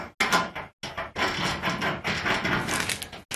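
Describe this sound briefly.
Hands handling a chrome beer-tap handle and its plastic bag at a stainless steel flow-control tap: a run of irregular rustles, clicks and light knocks.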